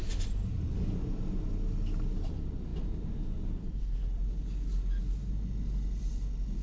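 Truck engine starting up, then running with a steady low rumble, heard close up from the hood.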